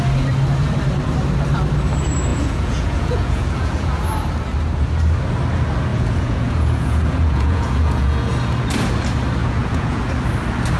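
City street traffic: vehicle engines running and passing, a steady low rumble, with one sharp knock about nine seconds in.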